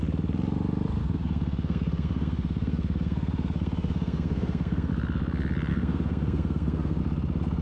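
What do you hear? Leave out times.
Four-stroke dirt bike engine running.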